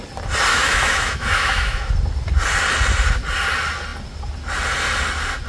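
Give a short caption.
Water and ice blocks sloshing in a stock-tank ice bath as a man lowers himself in.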